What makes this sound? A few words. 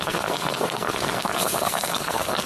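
boiling gravy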